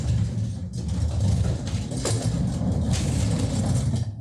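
A loud, steady low rumble of machine noise, with a few short knocks.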